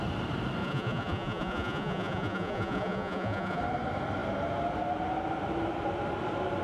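Taoyuan Airport MRT 1000-series commuter train running out of the station and gathering speed. Its running noise is steady, and its motors give a whine that rises in pitch from about halfway.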